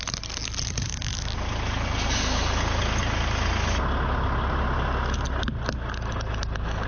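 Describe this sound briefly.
Vehicle engines running as tyres roll over plastic toys, a toy tram and a toy car among them, with repeated bursts of plastic cracking and crunching under the wheels; the sound changes abruptly several times as one crushing clip cuts to the next.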